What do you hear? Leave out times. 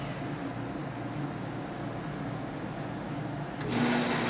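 Shop machinery running: a band saw and a dust collector hum steadily.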